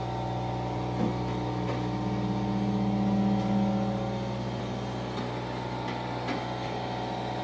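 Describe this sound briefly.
Mimaki UJF-3042HG UV LED flatbed printer running with a steady low hum.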